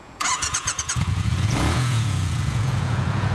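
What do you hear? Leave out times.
Motorcycle engine starting.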